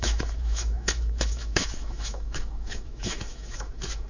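A deck of tarot cards being shuffled by hand: a quick, irregular run of card clicks and flicks, several a second.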